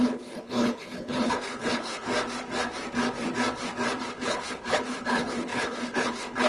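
Japanese ryoba pull saw ripping along the grain of a thick hickory board, its large rip teeth rasping through the hardwood in fast, even, continuous strokes.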